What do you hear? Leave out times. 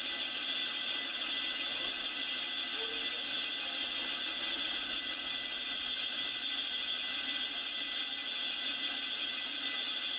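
Gural slicer's spinning circular blade grinding against its sharpening stone: a steady, high-pitched squeal with the motor running beneath, throwing sparks as the edge is sharpened.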